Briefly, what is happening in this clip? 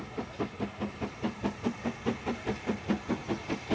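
LMS Stanier 8F two-cylinder 2-8-0 steam locomotive working hard with a goods train of steel mineral wagons. Its rhythmic exhaust beats grow steadily louder as it approaches.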